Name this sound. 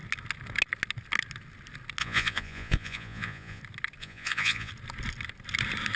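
ice axe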